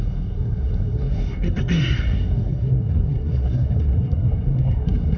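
Car cabin noise while driving: a steady low rumble of engine and tyres on the road, with a brief rush of higher-pitched noise about one and a half seconds in.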